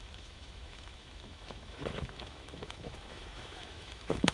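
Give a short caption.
Steady rain falling through woodland trees, a hiss with scattered drops ticking.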